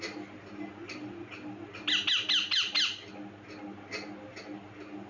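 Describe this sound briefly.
Young green parakeet squawking.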